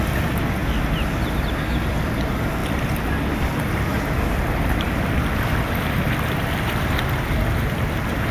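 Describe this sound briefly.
Steady wind buffeting the microphone over a wash of water and boat noise on open harbour water.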